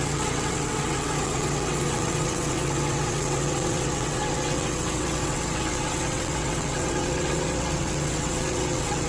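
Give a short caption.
Large slabbing band sawmill running, its band blade cutting through a big maple log: a steady, even machine hum.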